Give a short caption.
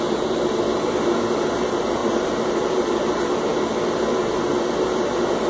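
Steady mechanical hum with an even hiss underneath, unchanging throughout.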